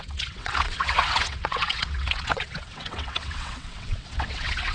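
Hands digging through wet mud and shallow water, with irregular sloshing and squelching.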